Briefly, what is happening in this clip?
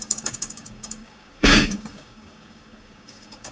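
Computer keyboard keys tapped in two quick runs as a text field is cleared and a new word typed.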